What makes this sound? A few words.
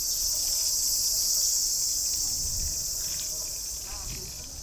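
cicada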